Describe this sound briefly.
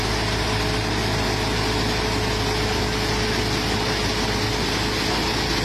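Punni Grain Cruiser combine harvester running while cutting standing wheat: a loud, steady din of engine and machinery with a constant hum.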